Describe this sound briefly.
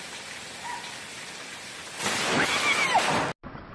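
Heavy rain pouring.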